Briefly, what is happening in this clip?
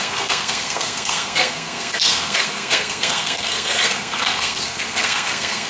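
Scissors snipping paper.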